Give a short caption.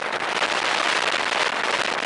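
Steady rush of wind over a paraglider's camera microphone in flight.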